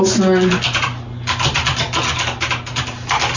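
Typing on a computer keyboard: a fast run of key clicks starting about half a second in.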